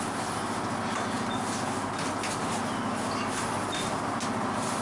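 Hands kneading bread dough on a kitchen worktop: scattered soft knocks and taps as the dough is folded and pressed, the sharpest about three and a half seconds in, over a steady background noise.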